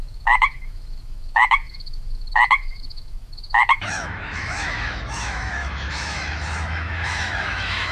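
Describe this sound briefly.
Frogs croaking.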